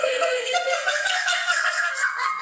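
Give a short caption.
High-pitched laughter, wavering and almost unbroken.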